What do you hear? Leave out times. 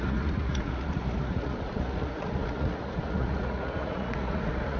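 Wind buffeting the microphone and a steady low rumble from a camera travelling along a paved road.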